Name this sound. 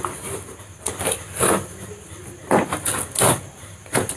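packing tape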